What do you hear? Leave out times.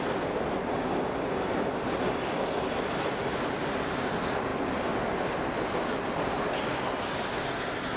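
Subway train running along an underground platform, mostly vintage R1-9 'Arnine' cars: a steady loud rumble and clatter of wheels on rail, with several spells of high wheel squeal.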